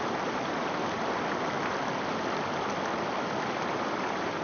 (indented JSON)
{
  "title": "白鮑溪, Shoufeng Township - sound of water streams",
  "date": "2014-08-28 11:58:00",
  "description": "sound of water streams, The weather is very hot\nZoom H2n MS+ XY",
  "latitude": "23.89",
  "longitude": "121.51",
  "altitude": "74",
  "timezone": "Asia/Taipei"
}